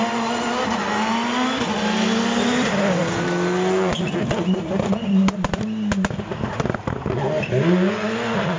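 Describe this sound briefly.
Rally cars driven hard past the spectators, engines revving up and dropping again and again through gear changes and corners.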